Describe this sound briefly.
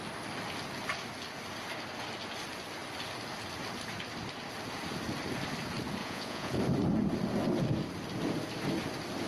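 Heavy rain falling steadily during a thunderstorm.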